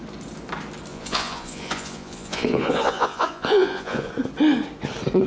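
Dog boots clicking and clattering on a tile floor as the dog walks, with a person laughing in short bursts from about two and a half seconds in.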